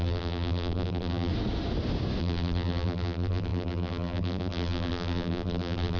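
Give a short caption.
Honda X-Blade 160's single-cylinder engine running on the move, heavily overlaid by wind noise on the microphone.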